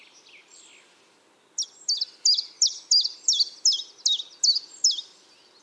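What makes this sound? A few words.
songbird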